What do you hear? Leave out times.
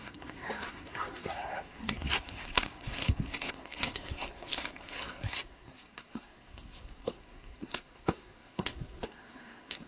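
Footsteps and trekking-pole tips tapping on a rocky dirt trail, heard as irregular sharp clicks.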